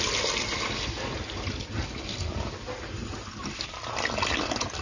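Chicken stock being poured from a vessel into a steel pot of fried masala paste, a steady trickling pour that is loudest at first and then thins out. A few light knocks come near the end.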